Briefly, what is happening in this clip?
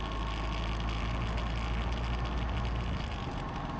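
Motorcycle running steadily on the move, with wind rumbling on the microphone and a steady high hum.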